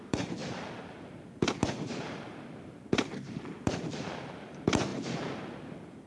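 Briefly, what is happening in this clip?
Nico 'Night Hawk' 27-shot firework battery firing shot after shot.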